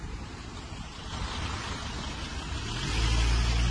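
A large motor vehicle drives past close by with road noise, its steady engine drone building up and loudest near the end.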